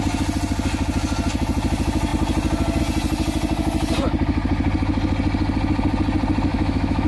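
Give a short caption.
Engine-driven circular saw bench running steadily, with the engine's rapid firing pulse underneath.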